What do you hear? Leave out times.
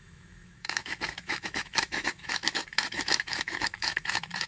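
Two quick knocks of crockery on a wooden board.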